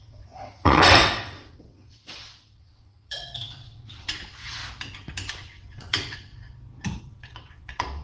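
Metal-on-metal work on a Steyr Puch engine: one loud metallic clank about a second in, then a string of irregular lighter clicks and knocks as the camshaft is turned by hand against the rocker arms to check whether they sit flat on the cam lobes.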